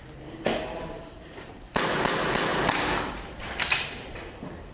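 Airsoft rifle fired four times in quick succession, about three sharp snaps a second, over a loud rustling noise of the player moving, with a single click just before.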